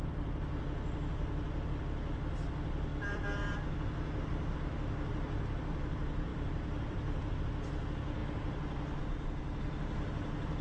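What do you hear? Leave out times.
Tanker truck's engine running, heard from inside the cab.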